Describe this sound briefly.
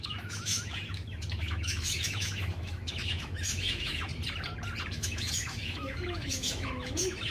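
A group of caged budgerigars chirping and chattering continuously.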